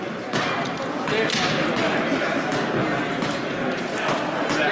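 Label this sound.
basketball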